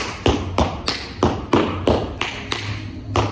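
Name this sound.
tap shoes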